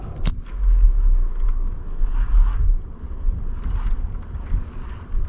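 Casting and retrieving with a baitcasting rod and reel: a single sharp click about half a second in, then a quiet, steady retrieve with faint ticking and scraping over a low rumble.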